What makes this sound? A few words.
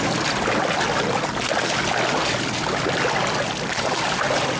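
swimming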